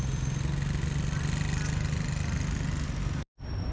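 Motorbike engine running steadily with a low hum and road noise. It cuts off abruptly about three and a half seconds in, and outdoor wind noise follows.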